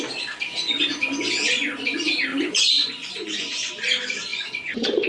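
Domestic pigeons cooing over and over, with one brief sharp noise about three seconds in.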